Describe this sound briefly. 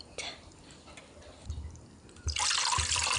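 Salt water and raw oysters poured from a glass bowl into a mesh sieve over a stainless steel bowl.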